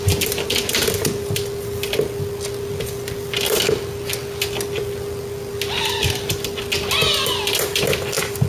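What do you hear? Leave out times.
A puppy's claws and paws tapping and scratching rapidly and irregularly against a glass door.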